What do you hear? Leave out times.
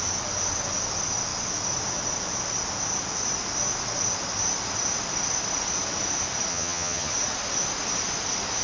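Steady, high-pitched chorus of insects, an unbroken shrill buzz over faint outdoor background noise.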